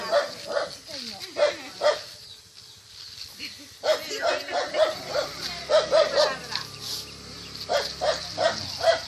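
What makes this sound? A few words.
animal calls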